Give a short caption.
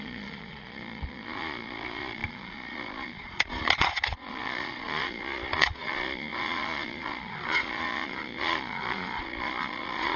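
Dirt bike engine being ridden hard off-road, its pitch rising and falling over and over as the throttle is opened and closed, with sharp knocks and clatter from the bike hitting bumps. Heard from the rider's helmet camera.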